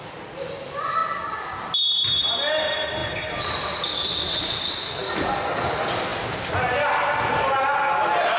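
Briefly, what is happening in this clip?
Basketball bouncing on a wooden indoor court during live play, with echo from a large sports hall, amid voices on and around the court.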